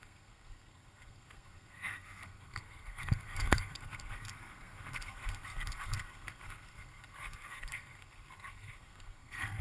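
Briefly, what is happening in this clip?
Mountain bike riding down a dirt forest trail, heard from a camera on the bike or rider: an uneven rumble of tyres over dirt and roots with the bike rattling.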